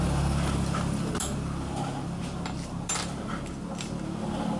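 A few small metallic clicks and clinks, the sharpest about three seconds in, from small metal parts being handled at a workbench, over a low steady hum.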